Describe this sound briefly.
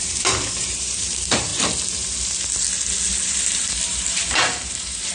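Chopped onion and garlic frying in hot fat with pork cracklings in an aluminium pot: a steady sizzle, with a few clicks and scrapes of a spoon against the pot.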